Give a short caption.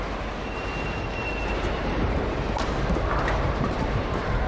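Badminton rally: rackets hitting the shuttlecock.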